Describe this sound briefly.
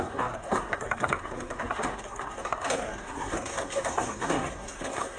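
Table football (foosball) in play: a rapid, irregular run of clacks and knocks as the ball strikes the plastic players and the rods are slid and snapped across the table.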